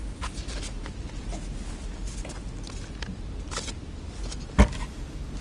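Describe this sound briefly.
Low steady room hum with scattered small clicks and rustles.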